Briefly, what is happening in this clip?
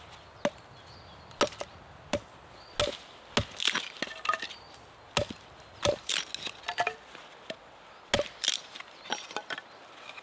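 Axe chopping a fresh green branch on a log.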